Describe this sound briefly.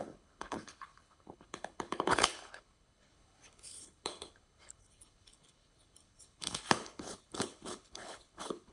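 Hands handling and opening small plastic containers and decorations: irregular clicks, taps and short scrapes of plastic cases and lids.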